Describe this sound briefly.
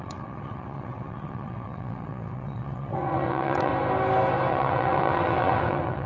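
Locomotive's multi-chime air horn sounding the long, long, short, long grade-crossing signal over a low engine rumble that grows as the train approaches. The last long blast drops in pitch as the locomotive passes.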